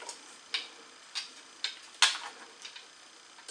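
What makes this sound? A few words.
crossbow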